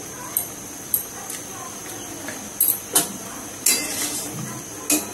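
A spatula clinking against a steel kadai as a curry is stirred: several sharp taps, the loudest about four and five seconds in.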